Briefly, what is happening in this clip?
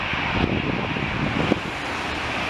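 Boeing 777-300ER's twin GE90-115B turbofans at takeoff power: a steady jet roar as the airliner lifts off and climbs away.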